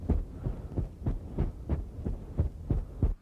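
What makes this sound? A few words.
thumps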